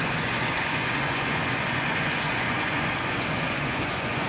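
Steady rumble of a train rolling through a railway station. A locomotive horn starts sounding right at the very end.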